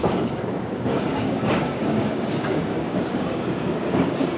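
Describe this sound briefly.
Vintage double-deck electric trams running on street track, their wheels clicking over rail joints with a steady rumble.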